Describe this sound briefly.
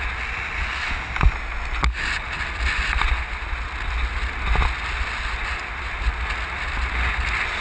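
Wind rushing over the microphone of a camera riding on a moving mountain bike, over a low rumble from the ride.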